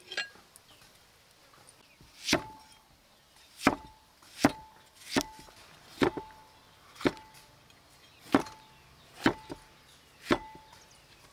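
Cleaver chopping a red bell pepper on a thick wooden chopping block: about nine sharp knocks, roughly a second apart, each with a brief ring.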